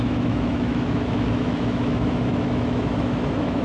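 A steady low mechanical hum under an even background hiss.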